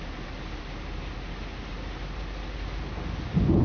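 Steady hiss of rain and wind in a thunderstorm, then about three and a half seconds in a loud thunderclap breaks out and starts to rumble.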